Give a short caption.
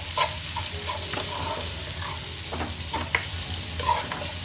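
Chopped onion and garlic sizzling in hot oil in a pan, with a metal ladle stirring and repeatedly clicking and scraping against the pan. The onion has just gone in on top of the browned garlic.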